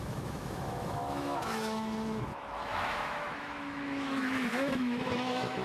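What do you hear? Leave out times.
Ferrari 430 Scuderia's V8 running hard at high revs, heard from inside the cabin.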